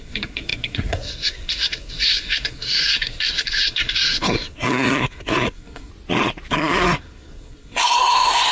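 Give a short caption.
Animal calls played as a reconstruction of a Utahraptor's voice: a series of short, hoarse, breathy calls with pauses between them.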